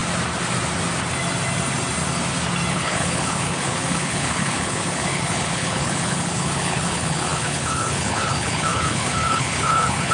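Forklift engine running steadily while moving a load of logs. About two-thirds of the way through, its warning alarm starts: a rapid, evenly repeated beep on one high tone.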